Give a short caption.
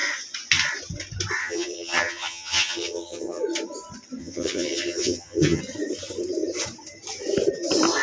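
Domestic pigeons cooing steadily, several birds at once, with scattered knocks and rustling throughout.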